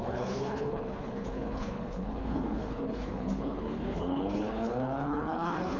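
Several sport-motorcycle engines revving over one another, their pitches rising and falling repeatedly: a revving welcome from the waiting riders.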